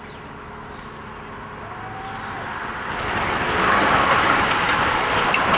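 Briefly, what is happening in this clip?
A pack of road racing bikes sweeping through a corner.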